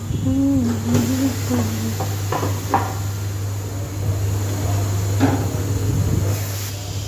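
Compressed air hissing in spurts from a tyre-inflation hose at the wheel's valve, over a steady low workshop hum.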